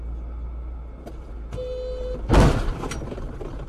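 Steady rumble of a moving car heard from inside the cabin. Near the middle, a car horn sounds for about half a second, then a sudden loud bang follows just after it.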